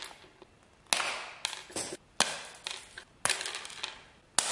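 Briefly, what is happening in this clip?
Green plastic plugs snipped with side cutters and tapped into holes in a melamine cabinet door with a hammer.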